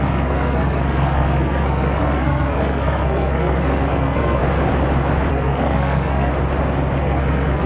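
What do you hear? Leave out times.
Wooden tour boat under way: a steady engine hum with wind and water rushing along the hull.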